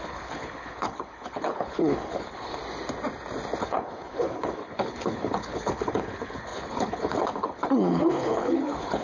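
Hands working a plastic lower shroud panel and its clips into place: scattered sharp plastic clicks and snaps, with rubbing and scraping of plastic between them. The loudest clicks come about a half, one and a half and three and a half seconds in, and again near the end.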